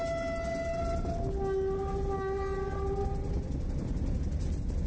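Diesel locomotive's air horn sounding from the cab: a higher note that ends about one and a half seconds in, then a lower note held for about two seconds, over the steady rumble of the moving locomotive.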